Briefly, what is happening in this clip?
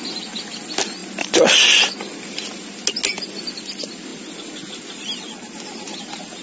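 Steady high-pitched drone of crickets or other insects over a marsh, broken by a few sharp clicks.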